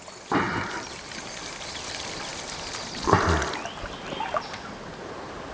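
A hooked green sunfish splashing at the water's surface as it is reeled in: short splashes about half a second in and again about three seconds in, over a low trickle of stream water.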